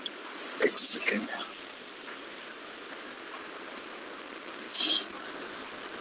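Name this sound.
background noise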